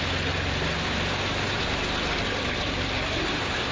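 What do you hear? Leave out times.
Steady mechanical running noise with a low hum, like an engine idling.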